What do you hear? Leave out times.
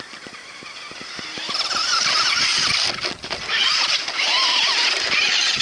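Traxxas Rustler RC truck's brushed electric motor and drivetrain whining as it drives over snow, the pitch rising and falling with the throttle.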